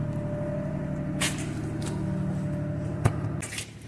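Ford Transit Connect 1.8 diesel engine idling steadily, with a few sharp handling clicks and knocks; the engine sound drops in level near the end.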